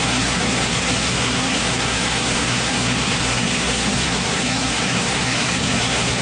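Storm Responder 5500 portable generator's engine running steadily on gasoline, faint, with a tri-fuel conversion kit fitted, in a test that the gasoline side still works.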